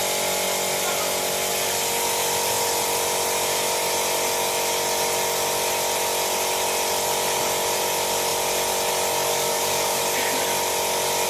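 Small electric motor running steadily: a constant high hum over hiss that strengthens slightly about one and a half seconds in, from the powered tools of a resin-figure workshop.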